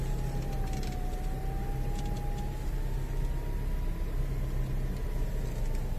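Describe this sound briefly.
2017 Toyota Auris heard from inside the cabin, running with a steady low hum as it reverses slowly, with a faint thin whine that slowly rises and falls in pitch.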